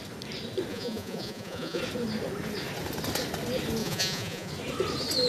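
Domestic pigeons cooing faintly, with a couple of short sharp sounds about two and a half and three and a half seconds in.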